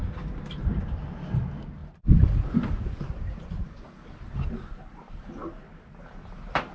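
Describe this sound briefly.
Low thumps and knocks of footsteps and handling on a boat's deck and in its aft locker.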